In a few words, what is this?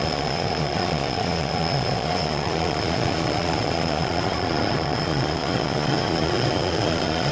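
boat engine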